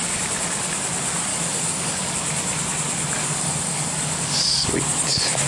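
Steady high-pitched chorus of insects, pulsing evenly, over a low steady hum. Near the end come a few knocks and brief rustles of handling, the loudest a sharp knock about five and a half seconds in.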